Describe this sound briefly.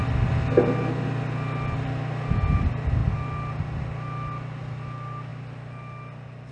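A vehicle backup alarm beeping regularly over the steady low run of a heavy truck's diesel engine.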